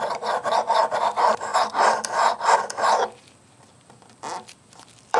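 Rapid back-and-forth scraping strokes, about four a second, as excess hard fill-stick filler is worked off a wood veneer table surface. The scraping stops about three seconds in, and a short sharp noise comes near the end.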